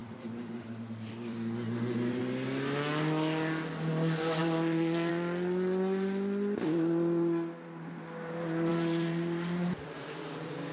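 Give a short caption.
Alfa Romeo Giulietta Veloce TCR race cars with turbocharged 1742 cc in-line four-cylinder engines passing at speed, one after another. Their engine note falls and rises with throttle and gear changes, and changes abruptly several times between passes.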